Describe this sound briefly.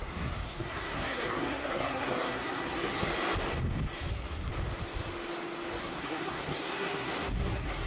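Jet engines of a Boeing 737 airliner running as it rolls along the runway: a dense, steady roar with a faint steady hum that fades in and out.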